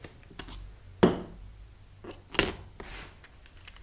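Small metal fittings from an oil-cooler sandwich plate kit clinking as they are handled and the larger threaded adapter is fitted to the plate. Light ticks, with two sharper clinks about a second in and again past halfway.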